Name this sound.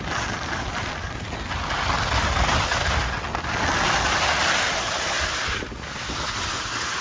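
wind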